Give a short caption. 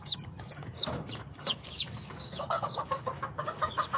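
Day-old chicks of İspenç, Brahma, bantam Cochin and Sultan breeds peeping together in a brooder.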